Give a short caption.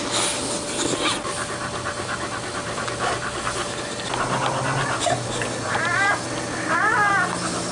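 A dog panting during whelping.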